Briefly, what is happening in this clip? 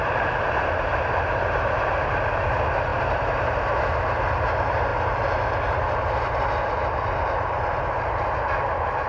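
Freight train rolling past: a steady, loud roar of steel wheels on rail and moving freight cars, with a mid-train distributed-power locomotive passing among the cars.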